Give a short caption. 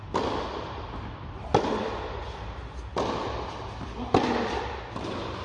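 Tennis rally.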